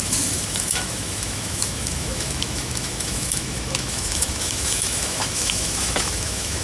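Fire in a camping fire pit crackling, with a few sharp clicks as metal tongs turn food on the grill plate, over a steady low rumble.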